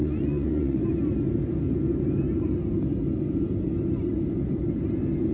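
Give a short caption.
Steady cabin noise of a Boeing 737 airliner in flight, jet engines and rushing air heard from a window seat.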